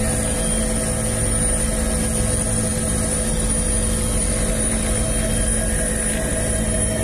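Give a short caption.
Turbine helicopter in flight, heard from on board.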